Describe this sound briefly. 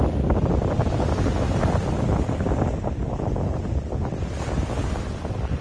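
Wind buffeting the microphone: an uneven, gusting rumble of noise with no steady tone.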